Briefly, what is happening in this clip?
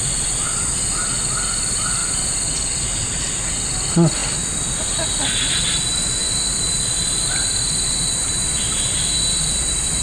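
Outdoor insect drone: a steady high buzz of crickets or cicadas with a constant thin whine over it. A bird calls now and then in short runs of four or five quick notes.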